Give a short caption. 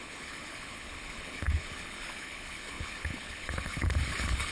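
Whitewater rapids rushing past a kayak as a steady wash of water.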